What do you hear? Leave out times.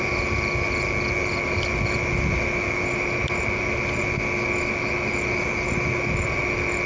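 Steady chorus of night insects such as crickets, chirping in even repeated pulses over a constant high drone. Under it runs a low rumble.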